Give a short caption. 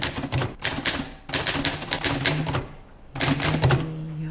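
Triumph manual typewriter being typed on.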